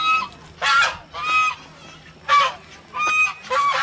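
White domestic geese honking, about six loud calls in irregular succession.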